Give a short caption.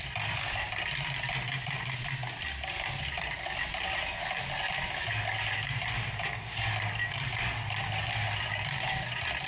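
Mirage volcano show eruption.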